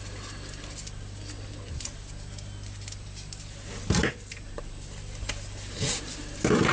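Handling sounds of a chainsaw starter-rope job: a sharp click about four seconds in as needle-nose pliers are picked up off the bench. A few quick clicks near the end as the pliers grip and pull the new rope through the plastic starter pulley, over a low steady hum.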